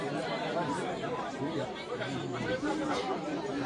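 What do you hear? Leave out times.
Crowd chatter: many people talking over one another at once, broken by several brief dead silences where the footage is cut.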